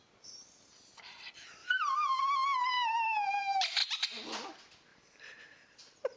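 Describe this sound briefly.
Rat terrier howling.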